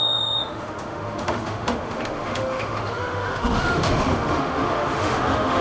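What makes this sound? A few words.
tram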